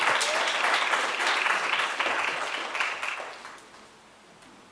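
Audience applauding, fading out about three and a half seconds in.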